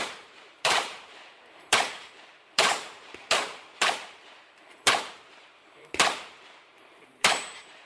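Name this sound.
pistol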